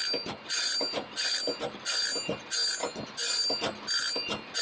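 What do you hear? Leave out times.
Electric bandsaw-blade sharpener grinding a sawmill band blade tooth by tooth.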